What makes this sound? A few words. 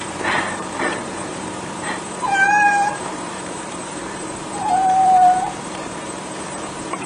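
animal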